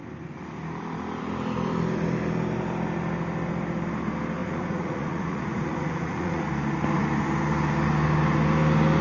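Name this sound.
truck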